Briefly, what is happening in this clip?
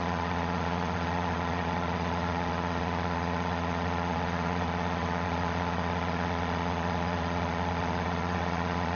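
WALTER GK 880-5.5/500 P electric piston air compressor running steadily under load as it pumps up its 500-litre tank.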